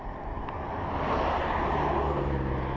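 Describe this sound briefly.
Steady wind rumble on a chest-mounted action camera's microphone while cycling along a paved road.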